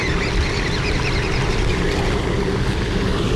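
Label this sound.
fishing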